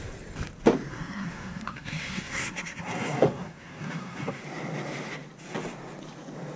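The plastic front bumper and grille of a Nissan Almera N16 being handled and moved: scraping and rustling of plastic, with a few sharp clicks.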